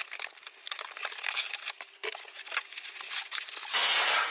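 Cardboard shipping box being opened: a run of crackling clicks as the packing tape is cut and peeled and the flaps pulled open. About four seconds in comes a louder rustling scrape as a foam packing block is lifted out of the box.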